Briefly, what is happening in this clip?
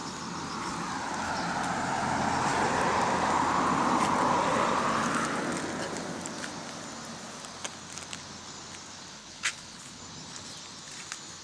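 A car passes.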